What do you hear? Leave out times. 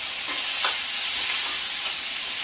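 Green beans sizzling in hot oil in a skillet, a steady frying hiss.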